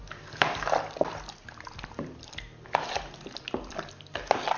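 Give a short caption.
Raw chicken wings being mixed in a wet, sticky marinade in a bowl.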